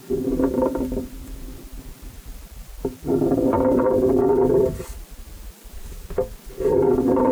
wood ball rolling on 2x4 friction
Wooden balls rolling on a 2x4 plank.